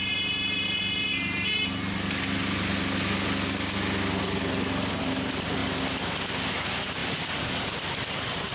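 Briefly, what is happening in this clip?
Miniature steam locomotive's whistle.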